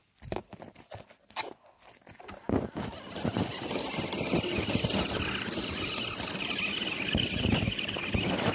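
Crunching steps on leaves and gravel, then, from about three and a half seconds in, a steady high whine from a radio-controlled truck's motor and drivetrain running.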